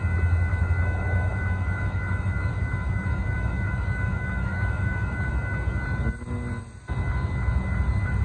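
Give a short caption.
Railroad grade-crossing bell ringing steadily over the low rumble of a Union Pacific freight train at the crossing.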